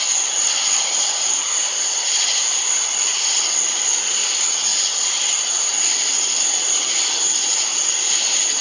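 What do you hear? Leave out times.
Steady, high-pitched outdoor night drone of an insect chorus.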